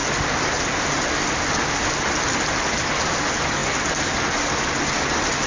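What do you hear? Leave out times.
Steady rain falling, an even hiss with a few sharper drop clicks scattered through.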